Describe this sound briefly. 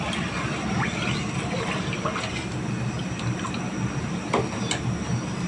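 Metal ladle stirring sugar water in a large aluminium pot, with a few light clicks and scrapes of the ladle against the pot, over a steady low rumble.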